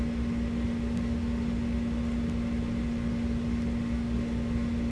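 Refrigerator running with a steady, unbroken hum at one pitch over a low rumble, a refrigerator that is on its last leg.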